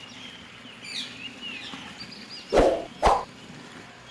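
Birds chirping. About three seconds in come two loud, short bursts half a second apart. Near the end a bright, ringing bell-like chime starts.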